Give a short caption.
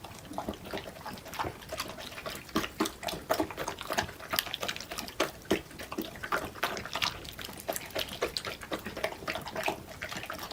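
Two dogs, a poodle and a golden retriever, eating soft, wet food from bowls.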